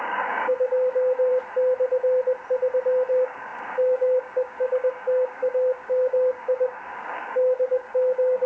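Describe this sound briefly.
Morse code (CW) received on a Kenwood TS-890 transceiver on the 15 m band.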